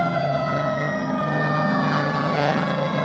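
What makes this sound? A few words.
siren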